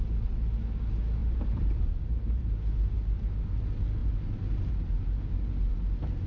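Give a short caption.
Inside a car driving on a rain-soaked road: a steady low rumble of engine and road noise, with a hiss of tyres on the wet pavement.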